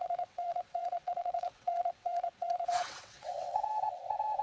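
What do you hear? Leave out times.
Morse code (CW) tones from the Yaesu FT-817 transceiver's speaker. First one station's tone is keyed.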